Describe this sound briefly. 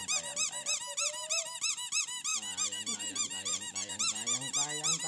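Rubber duck squeeze toy squeaked over and over in quick succession, almost without a break.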